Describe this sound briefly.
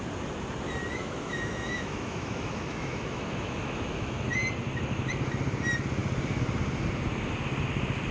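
Steady rush of the Penna River's water flowing past the bridge, an even noise throughout.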